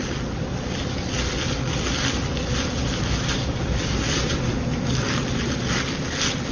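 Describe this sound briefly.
Plastic cling wrap crinkling on and off as it is squeezed and wrapped around a section of dye-coated hair with gloved hands.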